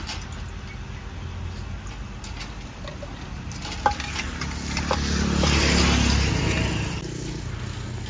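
Steady low traffic rumble from a road, with a motor vehicle passing close by midway, swelling up and fading away over about two seconds. A single sharp click about four seconds in.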